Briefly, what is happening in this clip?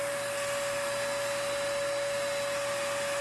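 Turbine paint sprayer running steadily, a constant motor whine with air and spray hiss, as Plasti Dip is sprayed onto a car hood.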